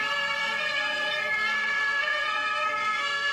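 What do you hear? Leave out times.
German two-tone fire engine sirens sounding as the vehicles respond, each switching back and forth between a high and a low note, with more than one siren overlapping.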